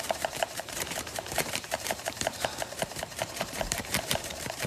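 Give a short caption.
Dried parsley shaken from a spice jar into a zip-top plastic bag of cornmeal and flour.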